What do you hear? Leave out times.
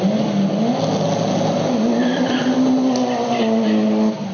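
Drag-racing car engine revving in rising and falling bursts.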